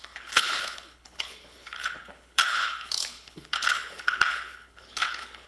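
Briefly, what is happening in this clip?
Rifle cartridges being pushed down off a stripper clip through a loader into a Magpul D-60 polymer drum magazine.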